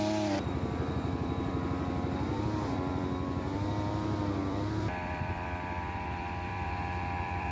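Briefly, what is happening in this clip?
Small engine of a homemade grass-cutting machine running continuously, its pitch rising and falling again and again as it is revved.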